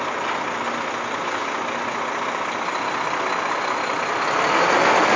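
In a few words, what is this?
truck engine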